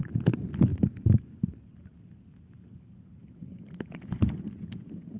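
Knocks and clicks picked up by a camera held under water, from the camera being handled and moved through the water: a quick run of knocks in the first second and a half, then scattered clicks about four seconds in.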